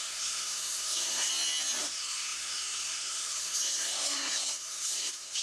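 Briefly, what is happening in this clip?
Angle grinder grinding the steel of a Land Rover Series 3 radiator panel, the load coming and going as the disc bites.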